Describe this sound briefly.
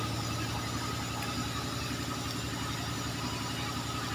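A motor running steadily with a low, unchanging hum.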